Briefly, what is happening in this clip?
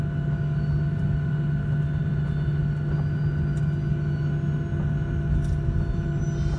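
Jet airliner taxiing, heard from inside the cabin: a steady low engine hum and rumble with a constant drone, and a few faint ticks.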